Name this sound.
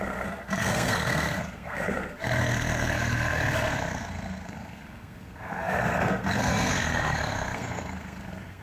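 tiger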